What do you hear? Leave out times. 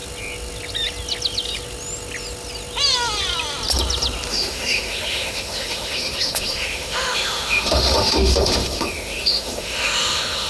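Several wild birds chirping and trilling in the bush.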